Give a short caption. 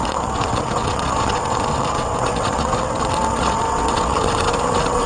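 Opel Astra 2.0 16V GSi rally car heard from inside the cabin at speed: the engine revs rise and fall as it is driven hard, over heavy road noise.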